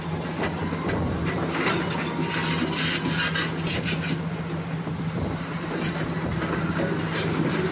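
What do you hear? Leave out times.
Caterpillar crawler bulldozer at work: its diesel engine runs with a steady drone while the steel tracks clank and the blade scrapes through rubble.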